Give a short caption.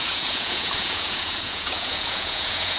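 Small sea waves lapping at the beach.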